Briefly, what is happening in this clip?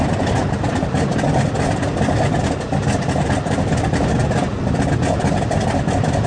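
Antonov An-2's nine-cylinder Shvetsov ASh-62 radial engine catching on its first start after installation.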